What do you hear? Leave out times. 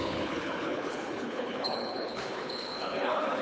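Sports hall sounds during a basketball game: a basketball bouncing on the court floor amid players' voices, with echo from the hall.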